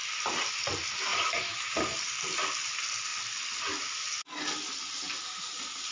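Grated carrots cooking in ghee and milk in a frying pan, sizzling steadily while a spatula scrapes and stirs through them in irregular strokes. The sound cuts out for an instant about two-thirds of the way in.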